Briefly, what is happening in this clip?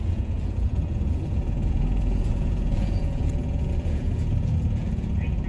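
City circulation bus driving, heard from inside the passenger cabin: a steady low engine and road rumble.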